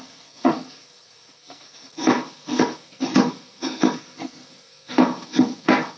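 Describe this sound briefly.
Kitchen knife chopping on a plastic cutting board.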